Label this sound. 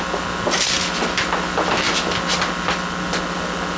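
aquarium water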